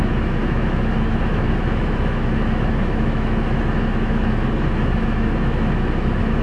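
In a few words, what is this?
car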